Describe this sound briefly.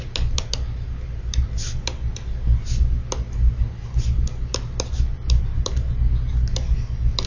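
Tablet-PC stylus tapping and clicking on the screen during handwriting.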